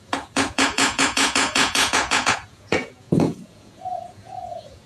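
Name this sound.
hammer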